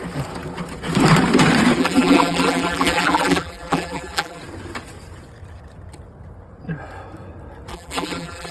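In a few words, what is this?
water sloshing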